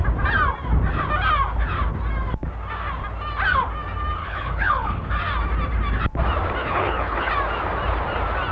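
Seabird colony calling: many birds give overlapping harsh, gull-like cries, several a second, over a low rumble. The sound drops out briefly twice, about two and a half and about six and a half seconds in.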